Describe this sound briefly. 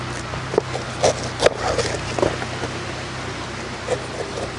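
Large kitchen knife chopping green apples on a wooden cutting board.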